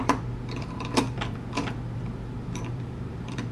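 Scattered light clicks and taps of makeup being handled, an eyeshadow palette and brushes picked up and opened, over a steady low hum.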